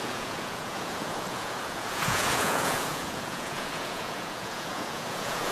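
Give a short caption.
Small ocean waves breaking and washing up a sandy beach.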